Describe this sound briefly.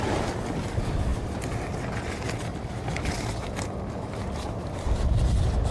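Nylon tent curtains being handled: fabric rustling with crackling Velcro strips being pulled and pressed, and wind rumbling on the microphone in a few gusts.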